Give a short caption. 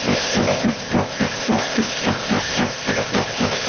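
Great Northern Railway N2 class 0-6-2T steam tank locomotive working a passenger train: a regular rhythm of exhaust beats over a steady hiss of steam.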